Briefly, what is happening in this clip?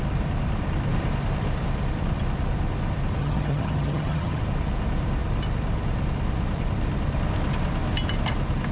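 Massey Ferguson 420's 3.3-litre three-cylinder diesel engine running steadily at a tick-over, with a couple of faint clicks.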